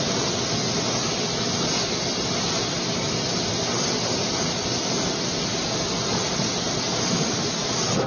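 Gravity-feed paint spray gun hissing steadily as compressed air atomises a coat of paint. Near the end the hiss stops and starts in a few short spurts before running steadily again.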